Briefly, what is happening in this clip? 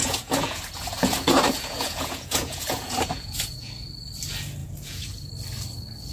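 An insect trilling.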